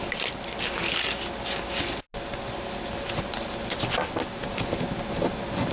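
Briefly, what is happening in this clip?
A deck of playing cards being shuffled by hand.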